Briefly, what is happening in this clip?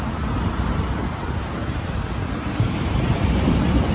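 Steady low rumbling noise with no clear pitch.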